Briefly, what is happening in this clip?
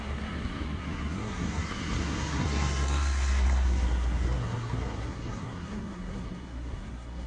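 Small van driving past close by on a cobbled street.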